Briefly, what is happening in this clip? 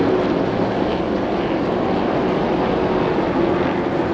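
Pro Truck race trucks running at racing speed around a paved oval: a continuous engine drone that swells and bends in pitch as trucks pass.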